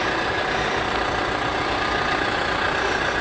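Hyundai Santa Fe CM SUV's engine idling steadily.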